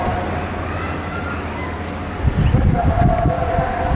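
Outdoor wind buffeting the microphone in irregular low rumbling gusts that set in about halfway through, over faint distant voices.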